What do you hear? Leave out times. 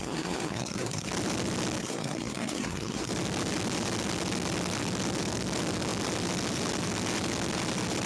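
Vintage open-cockpit biplane's engine and propeller running steadily in cruising flight, a loud, even drone. Heavy wind rush over the microphone from the open cockpit's slipstream is mixed in.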